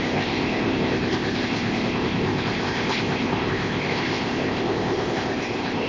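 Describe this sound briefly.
Freight cars of a mixed manifest train (tank cars, boxcars, gondolas and bulkhead flatcars) rolling past: a steady, loud noise of steel wheels on the rails.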